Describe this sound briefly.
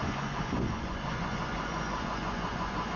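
The 6.0L V8 diesel of a 2004 Ford F750 bucket truck idles steadily while the aerial boom is raised.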